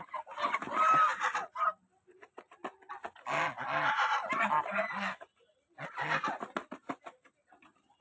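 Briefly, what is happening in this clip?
A flock of domestic geese feeding from a plastic bowl of grain: rapid clattering and nibbling of many bills in the grain, coming in bursts, with occasional short goose calls.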